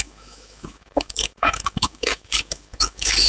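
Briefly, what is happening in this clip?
Close-miked eating sounds of a person eating rice and fish by hand: chewing and wet mouth smacks in quick, irregular clicks, with fingers now and then mixing rice on a steel plate.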